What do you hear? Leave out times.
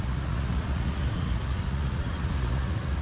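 Motor scooter engine running at low speed in slow stop-and-go market traffic, a steady low rumble with other motorbikes around.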